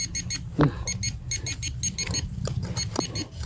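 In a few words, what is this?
pinpointer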